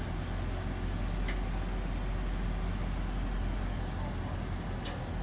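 The 2004 Chevrolet C7500 dump truck's 8.1-litre V8 gas engine idling steadily with an even, low rumble.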